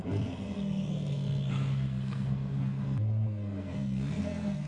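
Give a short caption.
Ferrari F430's 4.3-litre V8 with a straight-piped exhaust, the car moving slowly, its revs rising and falling several times.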